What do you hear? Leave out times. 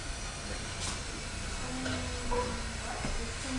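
Espresso Book Machine running with a steady low mechanical rumble and hiss.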